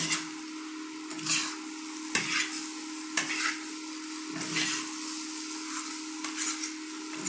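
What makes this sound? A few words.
frying food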